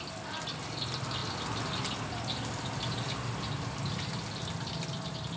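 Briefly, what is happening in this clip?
Hot oil in a wok sizzling and crackling as pieces of batter-coated chicken are dropped in one by one to deep-fry, over a steady low rumble.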